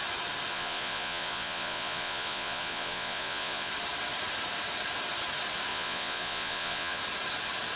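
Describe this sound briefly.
Steady hiss of steam venting from ex-C&NW #1385, a 4-6-0 steam locomotive standing in the yard.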